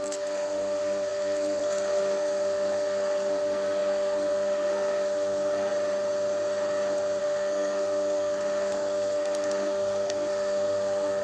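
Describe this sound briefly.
Electric YMC household screw oil press running steadily with a motor hum and whirr, left running on after the almonds have all been fed through so the last oil drains out.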